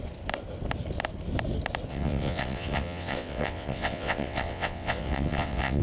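Brisk footsteps on a dirt trail, about three a second, each with a sharp click or rattle of carried airsoft gear, over a low rustle.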